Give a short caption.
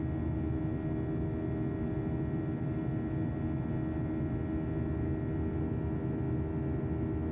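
Airliner cabin noise in flight.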